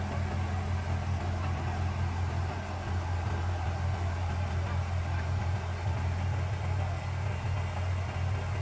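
Diesel engine of a Sumitomo asphalt paver running steadily with a low, even drone as the machine creeps slowly along.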